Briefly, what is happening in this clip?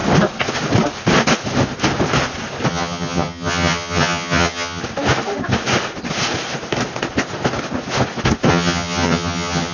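Large woven polypropylene bulk bag and its plastic liner rustling and crinkling as they are handled and opened out, a dense run of irregular crackles.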